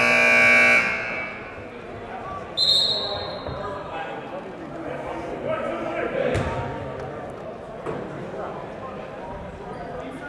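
Gym scoreboard buzzer sounding once for about a second, marking the end of a timeout, then a referee's whistle blast about two and a half seconds in, over the murmur of the gym.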